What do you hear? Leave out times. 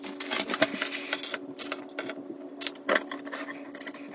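Plastic Lego bricks clicking and clattering in irregular bursts as pieces are picked from a loose pile and pressed together, over a steady low hum.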